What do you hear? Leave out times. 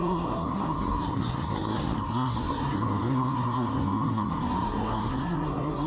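Motocross dirt bike engine being ridden hard round a track, its revs rising and falling over and over.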